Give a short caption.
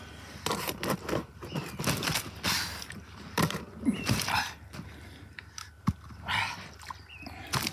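Irregular knocks, clicks and rustles from a wet floating carp sling being handled in the shallows while a large common carp is held in it for release.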